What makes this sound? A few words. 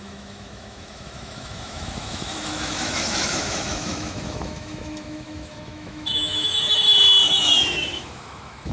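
truck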